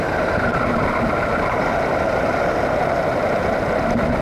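Steady background drone of room noise, with a faint knock about four seconds in.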